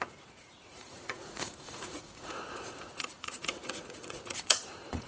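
Scattered light clicks and taps of abrasive pads and a spray bottle handled on a metal sheet pan, with a cluster of short sharp sounds between about two and a half and four and a half seconds in as the axe head is sprayed wet before sanding.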